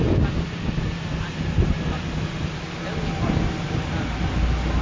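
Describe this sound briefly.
Open-top double-decker tour bus under way: engine and road rumble mixed with wind on the microphone, rising and falling in loudness.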